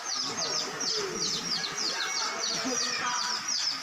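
A small bird chirping rapidly and repeatedly, several short high notes a second, each falling in pitch, over faint distant voices.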